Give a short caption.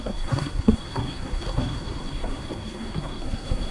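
Water lapping against a moored boat and wooden dock, with irregular soft knocks. Two faint steady high-pitched tones sound underneath throughout.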